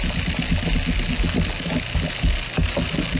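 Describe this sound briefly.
Pen-style eraser rubbing back and forth over cardstock to erase pencil guidelines: faint, quick, uneven low scrubbing strokes.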